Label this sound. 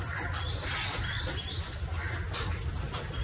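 animal chirp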